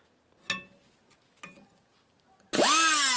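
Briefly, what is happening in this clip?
A light knock.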